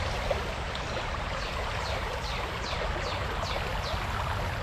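Creek water running over a shallow rocky riffle, a steady rushing sound. About one and a half seconds in, a run of short falling chirps sounds over it for a couple of seconds.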